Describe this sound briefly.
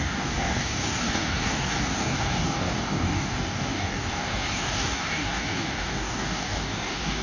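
Airbus A350's Rolls-Royce Trent XWB turbofan engines running at low taxi power as the airliner taxis: a steady loud rumble and hiss with a faint high whine.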